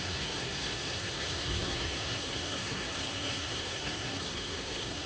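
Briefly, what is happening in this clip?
Coffed SR5 5 kg drum coffee roaster running, a steady mechanical hum with one constant tone.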